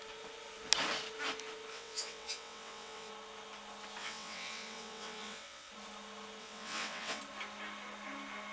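Scattered soft knocks, clicks and rustling as a person handles things and settles onto a bed, with the sharpest knock about half a second in and another cluster near the end, over a steady hum.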